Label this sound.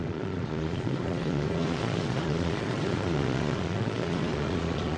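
boat engine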